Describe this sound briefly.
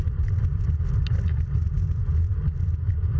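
Wind buffeting the microphone of a handlebar-mounted action camera on a road bike at speed: a loud, steady low rumble, with tyre noise on asphalt and scattered faint clicks.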